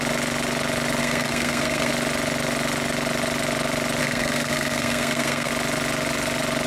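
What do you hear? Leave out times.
A small machine motor running steadily with a fast mechanical rattle and hum.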